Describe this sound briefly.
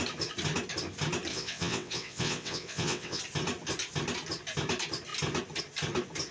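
Old horizontal single-cylinder diesel engine with a large flywheel, of the Ruston & Hornsby type, running steadily with a rapid, even clatter.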